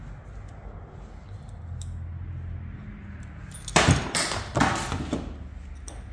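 A small part dropping and clattering down inside a car door: a burst of sharp knocks and rattles about four seconds in that lasts about a second and a half, over a steady low hum.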